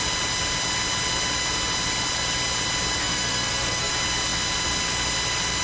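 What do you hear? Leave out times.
Telephone conference line noise: a steady hiss with a buzz.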